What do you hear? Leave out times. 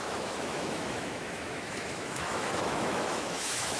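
Surf washing on a sandy beach, with wind on the microphone.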